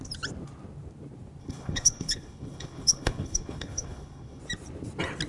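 Dry-erase marker squeaking against a whiteboard as it writes: a faint series of short, high-pitched squeaks, with one sharp click a little past the middle.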